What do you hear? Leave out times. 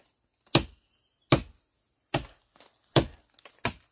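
Machete chopping into a small tree trunk.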